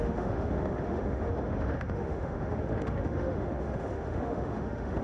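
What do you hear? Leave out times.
Steady rumbling road and wind noise from a moving car.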